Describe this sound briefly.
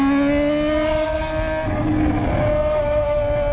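Yamaha XJ6's inline-four engine through a straight-pipe 3-inch stainless Atalla exhaust, with no silencer, pulling under acceleration.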